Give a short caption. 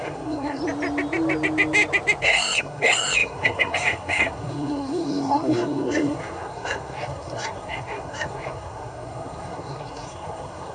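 Male greater prairie chickens displaying.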